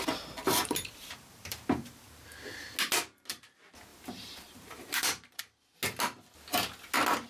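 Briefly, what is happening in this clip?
Hand work with leather and small tools on a wooden workbench: scattered knocks and taps.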